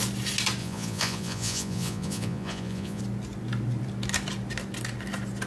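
Paper banknotes and cash envelopes being handled: irregular light rustles and small taps as bills are shuffled and slipped into a binder envelope, over a steady low hum.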